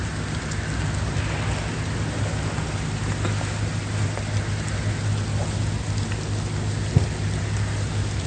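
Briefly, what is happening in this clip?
Steady rain falling on wet pavement, over a low steady hum.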